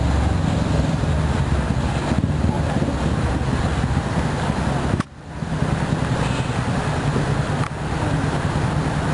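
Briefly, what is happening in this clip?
Busy city street ambience: road traffic running and the indistinct voices of passers-by.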